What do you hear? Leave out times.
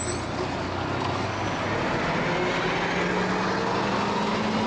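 Diesel city bus, an Orion V, idling at a stop with short air-brake hisses.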